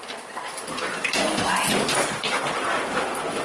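A bed bug detection dog making small whining noises as it searches at close range, with a sharp click about a second and three-quarters in.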